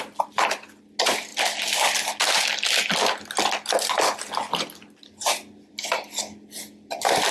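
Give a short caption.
Plastic packaging crinkling and a cardboard shipping box being handled, in irregular rustles, scrapes and crackles as an item is packed into the box.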